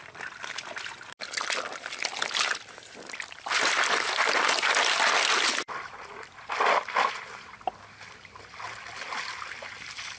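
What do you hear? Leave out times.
Water sloshing and splashing as a person wades and works their hands through shallow pond water.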